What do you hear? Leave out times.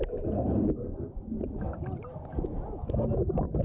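Sea water sloshing and bubbling around a camera moving between the surface and just under it, broken by sharp knocks and clicks.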